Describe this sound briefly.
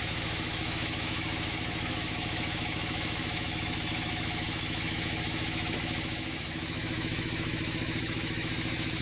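Vertical band sawmill running steadily, its blade ripping lengthwise through a squared pine log.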